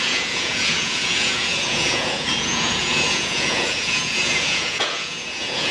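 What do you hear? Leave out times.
Angle grinder grinding the weld joint of a steel pipe.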